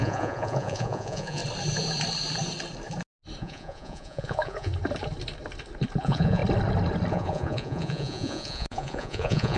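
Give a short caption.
A scuba diver breathing through a regulator underwater.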